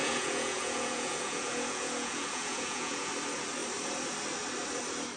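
A machine running steadily with a loud rushing hiss, cutting off sharply near the end.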